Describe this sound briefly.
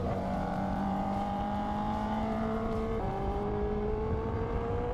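Honda CBR1000RR-R Fireblade's inline-four engine with an SC Project exhaust and cat delete, pulling under load.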